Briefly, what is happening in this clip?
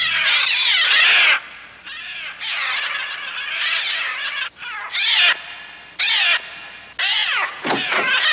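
Shrill, screeching bird cries from a flock, one cry after another, each sliding up and down in pitch.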